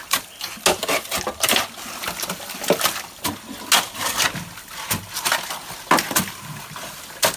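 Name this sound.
hoe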